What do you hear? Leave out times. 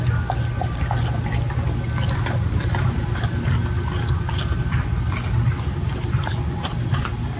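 A dog licking and chewing small pieces of a frozen dog treat off a cushion: many small, irregular wet clicks and smacks over a steady low hum.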